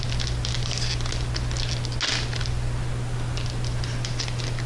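Crinkling and tearing of a foil Pokémon booster pack wrapper being opened, a scatter of small crackles with one sharp, louder crackle about two seconds in.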